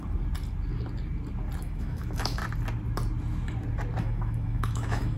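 A person chewing barbecue food close to the microphone, with irregular small mouth clicks and smacks.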